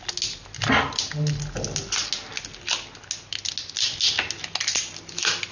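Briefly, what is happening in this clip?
Plastic wrapper being peeled and torn off a Samsung 18650 lithium-ion cell: irregular crackling with many sharp tearing clicks.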